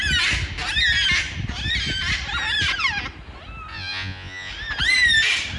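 A flock of black cockatoos calling as they fly overhead: a string of overlapping wailing calls, each rising and then falling in pitch, with a short lull around the middle.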